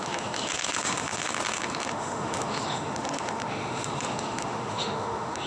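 Outdoor ambience with a burst of crackling rustle lasting about a second, starting just under a second in, then faint scattered bird chirps and small clicks.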